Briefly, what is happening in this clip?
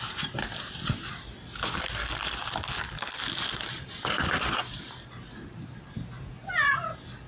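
Hands unpacking a small cardboard box: cardboard scraping and a plastic bag crinkling in several loud bursts.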